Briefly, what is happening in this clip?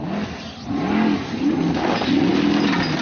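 Formula Offroad buggy's racing engine revving hard, its pitch swooping up and down again and again as the driver works the throttle on spade tyres.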